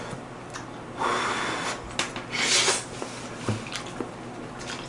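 Man eating Chapagetti instant black-bean noodles: quiet chewing and slurping, with two short breathy bursts, one a little over a second in and one just before the middle.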